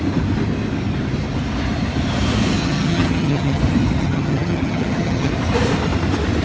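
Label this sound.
freight train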